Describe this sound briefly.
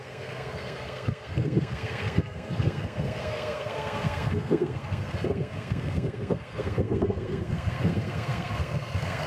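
John Deere 7215R tractor's 6.8-litre six-cylinder turbo diesel running steadily, with wind buffeting the microphone.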